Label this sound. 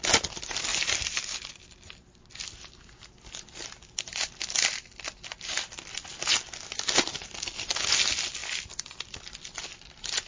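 card pack wrapper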